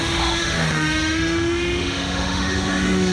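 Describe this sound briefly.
Yatsenko Shark control-line stunt model aircraft flying its circle with its motor and propeller running steadily.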